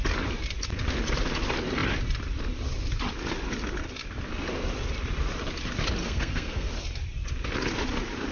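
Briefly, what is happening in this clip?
Focus SAM² electric mountain bike descending a fast dirt singletrack: steady low rumble of the tyres and wind buffeting the microphone, broken by frequent sharp knocks and rattles as the bike hits bumps.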